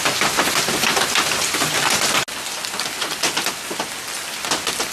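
Rain pattering, dotted with sharp ticks of drops striking nearby surfaces; about two seconds in it cuts abruptly to a quieter, sparser patter.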